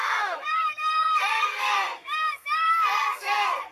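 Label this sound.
children chanting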